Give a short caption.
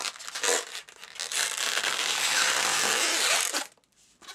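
Two inflated latex modelling balloons rubbing against each other and against the hands as they are twisted together.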